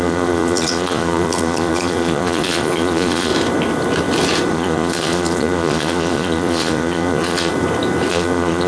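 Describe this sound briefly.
A person chewing a mouthful of Trix cereal soaked in red wine: faint, irregular crunching.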